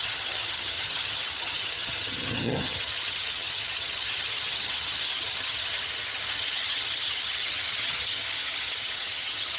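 Chicken wings sizzling in a frying pan, a steady hiss.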